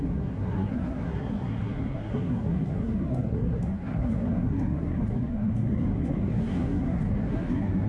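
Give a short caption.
Motorcycle engine running under way, with wind buffeting the microphone.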